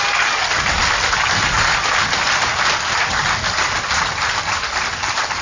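Audience applauding: dense, steady clapping from a crowd that thins a little toward the end.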